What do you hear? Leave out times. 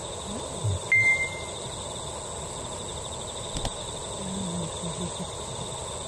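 Outdoor evening ambience: a steady high insect chorus.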